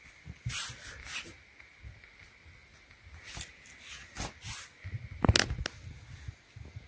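Pen writing on a notebook page: faint, scratchy strokes in short spurts, with one sharp click about five seconds in.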